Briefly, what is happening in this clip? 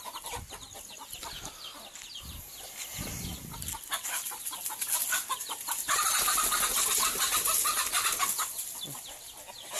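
Kampung chickens clucking.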